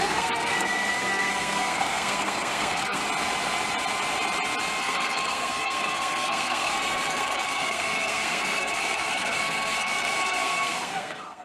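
Kenwood food processor running, blending pickled tomatoes to a pulp: its motor whine rises quickly as it starts, holds steady for about eleven seconds, then falls away as it winds down near the end.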